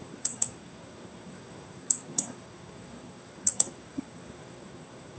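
Computer mouse clicking: three quick pairs of clicks, about a second and a half apart, over near silence.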